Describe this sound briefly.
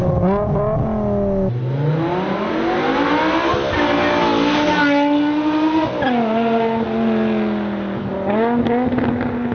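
BMW E60 M5's S85 V10 under hard acceleration, heard at the tailpipes of its RPI exhaust. The engine note climbs with the revs, drops sharply at each gear change and climbs again, several times over.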